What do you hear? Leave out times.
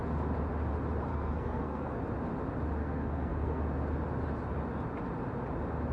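Steady engine and airflow noise inside the cabin of an Airbus A320 airliner in flight, with a low hum underneath.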